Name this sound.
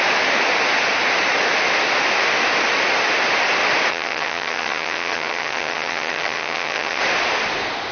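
ambience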